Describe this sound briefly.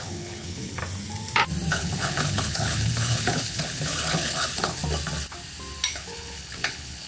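Minced garlic and ground pork sizzling in hot oil in a nonstick wok, stirred with a wooden spatula that scrapes and taps against the pan.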